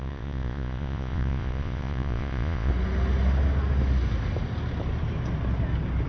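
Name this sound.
city ambience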